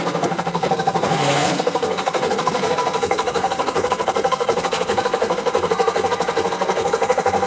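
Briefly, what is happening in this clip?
Diesel engine of a train running steadily, heard from aboard as the train rolls slowly along the tracks.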